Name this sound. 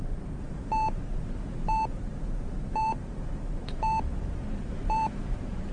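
heart monitor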